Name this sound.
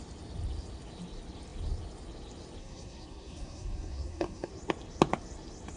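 hydrogen pops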